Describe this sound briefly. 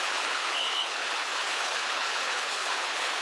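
Heavy rain falling steadily, a loud, even hiss.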